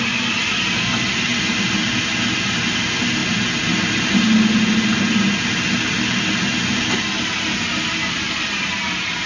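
Metal lathe running steadily, spinning a mild steel rod in its three-jaw chuck while a tool faces the rod's end. The sound swells for a second or so about four seconds in.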